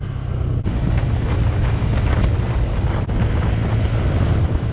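Honda scooter's engine running under way, with wind rushing over the microphone. A steady low hum and hiss, broken by a few very short gaps.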